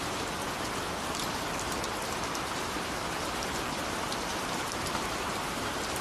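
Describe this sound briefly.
Rain ambience track: steady rain falling on a surface, an even hiss with many small drop ticks scattered through it.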